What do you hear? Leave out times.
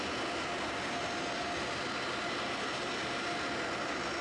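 The Boeing 747SP's Pratt & Whitney JT9D turbofan engines running at low ground thrust: a steady rush with several high, steady whining tones from the fans.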